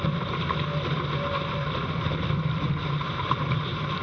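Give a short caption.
Steady rush of wind on the microphone and water streaming and splashing past the hull of a Dart 18 catamaran sailing at speed, with a few sharp knocks.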